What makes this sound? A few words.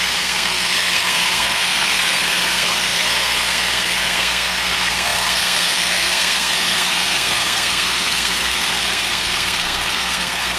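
frying fish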